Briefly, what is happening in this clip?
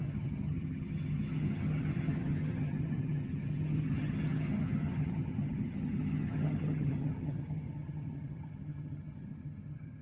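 Electric locomotive-hauled regional train of double-deck coaches running past on the near track.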